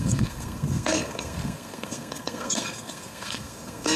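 Tennis ball struck by rackets in a rally: three sharp pocks about every second and a half, with fainter ball bounces between them. Low voices murmur in the first second or so.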